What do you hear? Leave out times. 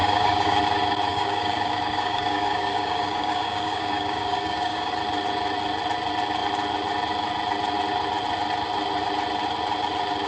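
Myford ML7 metal lathe running.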